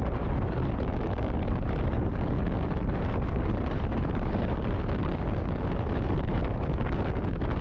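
Steady wind rushing over the microphone of a camera on a moving motor scooter, mixed with the scooter's running and road noise.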